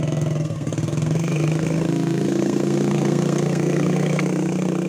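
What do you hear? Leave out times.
A small engine running at a steady speed, its pitch wavering slightly.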